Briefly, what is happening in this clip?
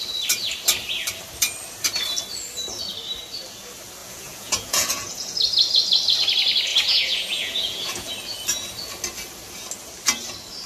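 Songbirds chirping and trilling, a recorded birdsong track.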